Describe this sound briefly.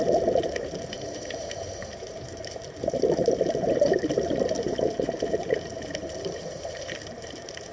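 Scuba diver breathing through a regulator, heard underwater.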